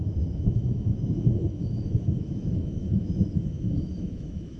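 Thunder from a thunderstorm, a low rumble that slowly fades.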